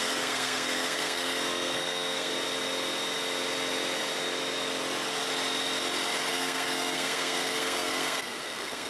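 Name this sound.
belt sander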